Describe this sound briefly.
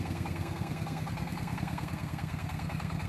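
Single-cylinder diesel engine of a homemade three-wheeled công nông truck loaded with sand, chugging steadily as it is driven and manoeuvred.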